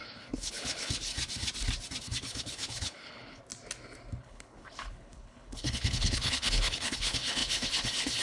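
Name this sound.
ink blending tool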